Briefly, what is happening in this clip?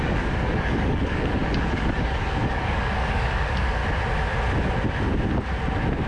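Steady wind rush on a GoPro's microphone with the rolling whir of a road bicycle at racing speed.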